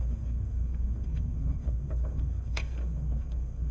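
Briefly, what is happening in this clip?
Small clicks and taps of a screwdriver and stiff #6 copper wire against a 50-amp two-pole circuit breaker as the wires are fitted into its terminals.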